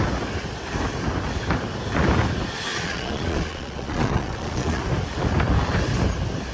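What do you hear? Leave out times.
A long intermodal freight train carrying semi-trailers on pocket wagons runs through at speed, its wheels clattering rhythmically over the rail joints.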